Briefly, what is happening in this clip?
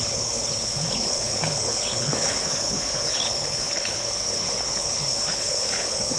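Steady chorus of insects: a continuous high-pitched drone that swells and eases slightly, over a fainter steady lower tone.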